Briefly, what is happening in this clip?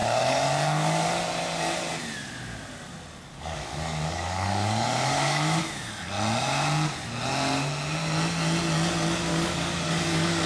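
Dodge Cummins inline-six turbo diesel in a mud truck running hard through the gears, its pitch climbing and dropping back several times in quick succession.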